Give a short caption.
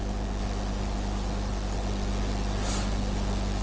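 Steady low electrical hum with hiss, the recording setup's constant background noise.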